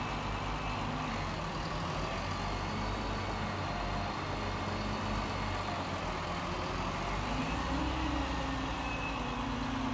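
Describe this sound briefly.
Mobile cranes' heavy diesel engines running steadily as they hold and shift a suspended railway passenger car.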